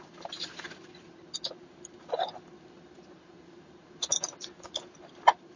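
Utility knife blade scraping and cutting into the thick plastic housing of a refrigerator water filter: a faint series of short scrapes and clicks, with a sharper click near the end.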